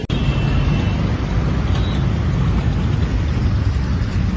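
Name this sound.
road traffic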